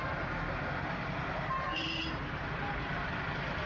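Outdoor street ambience of a gathered crowd: a steady low engine rumble under faint voices, with a short high toot about two seconds in.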